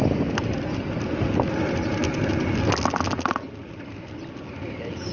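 Wind buffeting the microphone with street and traffic noise while riding a bicycle. About three seconds in there is a brief burst of rattling crackle, and after it the noise drops off and is quieter.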